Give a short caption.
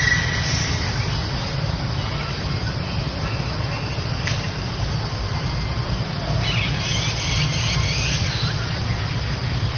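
Steady outdoor background noise: a low rumble with an even hiss, and a few faint brief chirps scattered through.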